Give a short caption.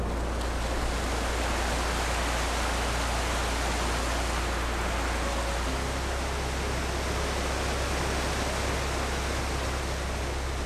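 Fast-flowing mountain stream rushing over rocks, a steady even sound of water.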